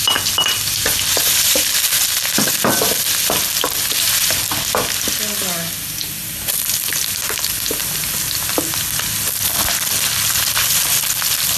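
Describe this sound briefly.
Minced garlic and julienned ginger sizzling in hot oil in a wok, stirred with a wooden spatula that knocks against the pan again and again.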